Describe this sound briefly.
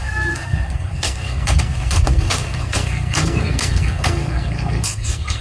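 A long knife cutting leaflets off a fresh coconut palm frond: a string of sharp, irregular cuts and snaps with the frond rustling.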